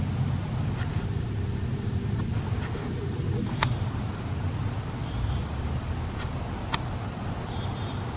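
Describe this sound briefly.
Low, steady rumble of an Airbus A330-200 airliner's jet engines as it climbs out overhead. Insects chirp throughout in a high, evenly pulsing trill.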